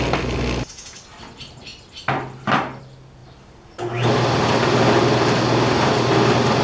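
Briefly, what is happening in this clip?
Table saw running and cutting rabbets along the edges of wooden boards: three passes, each a louder, harsher stretch as the blade goes through the wood over the steady motor hum and whine.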